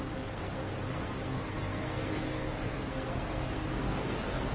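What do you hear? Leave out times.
Sea surf breaking and washing up a beach, a steady rushing noise, with a faint low steady hum beneath it.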